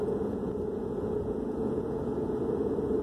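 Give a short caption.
Steady drone of a running vehicle engine, an even low hum with no change in pitch or level.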